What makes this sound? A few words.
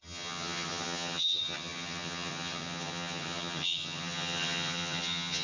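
traffic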